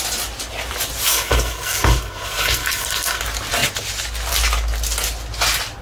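Plastic film and a paper-backed canvas rustling and crinkling as a rolled diamond painting canvas is unwrapped and unrolled by hand: a handful of separate short rustles, the sharpest a little over one and a half seconds in.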